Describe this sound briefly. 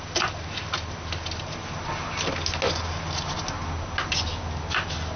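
Kitchen knife cutting cucumber slices into quarters on a plastic cutting board.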